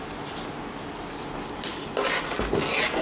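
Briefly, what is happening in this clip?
Scattered light clicks and clatter from handling a fiber optic patch cord and plugging its connector into the SFP port of an industrial network switch.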